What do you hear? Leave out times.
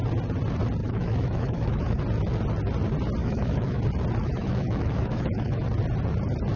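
Wind buffeting the microphone of a moving motorcycle, over the low, steady rumble of its engine.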